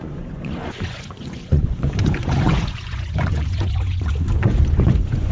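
Knocks and bumps on a plastic kayak hull and its gear as a person climbs back aboard from standing and gets under way. From about a second in, a steady low rumble of moving water and wind on the microphone runs under the knocks as the kayak drifts off in the current.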